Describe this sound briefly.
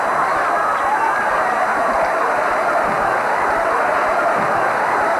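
Long, unbroken laughter from a sitcom studio audience, a dense, steady wash of many voices laughing at once that follows a fluffed line.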